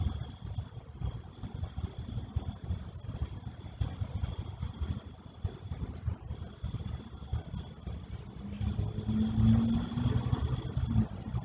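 Gusty low rumble of wind on the microphone, with night insects trilling steadily and high above it. About nine seconds in, a low steady engine hum from a passing vehicle swells for a couple of seconds, the loudest part.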